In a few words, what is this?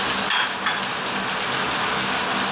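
knife chopping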